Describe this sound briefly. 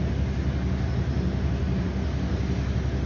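Steady engine and road noise of a vehicle being driven.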